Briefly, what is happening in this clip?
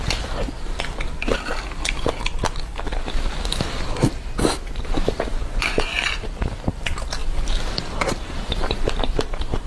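Close-up eating sounds of soft cream cake: many short, wet mouth clicks and smacks while chewing. The plastic spoon scoops from the plate now and then.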